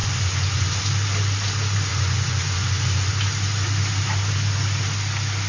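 A steady low electrical hum with a hiss over it, from kitchen appliances running while potato fries cook in hot oil.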